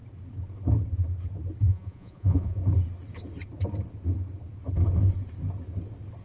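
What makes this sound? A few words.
boat hull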